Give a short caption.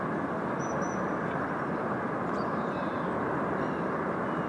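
Steady outdoor background noise, even throughout, with faint, short, high chirps and calls of small birds scattered over it.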